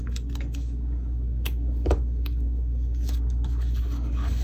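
Sticker paper being handled: scattered small clicks and crinkles as a sticker is peeled from its backing and pressed onto a paper journal page, with a sharper click about two seconds in.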